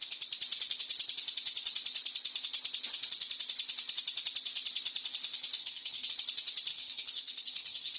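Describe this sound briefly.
Caged bar-winged prinia (ciblek) singing a fast, unbroken, high-pitched trill.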